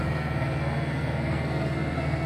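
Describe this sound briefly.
ARPAL PTO-driven wood chipper and its John Deere tractor running steadily, with two bouts of loud crackling and splintering as branches are fed in and chipped.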